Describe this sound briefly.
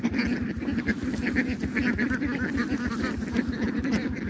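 A flock of ducks quacking steadily, many calls overlapping with no break.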